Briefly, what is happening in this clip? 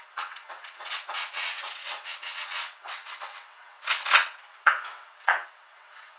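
Hand-held glass cutter's wheel scoring a line across a mirror: a run of little clicks that turns into a steady gritty scratching.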